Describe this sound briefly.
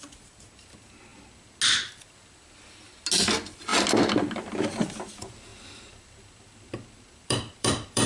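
Small hammer tapping rapidly on a steel workpiece clamped in a bench vise, each tap sharp and ringing. A few scattered knocks come first.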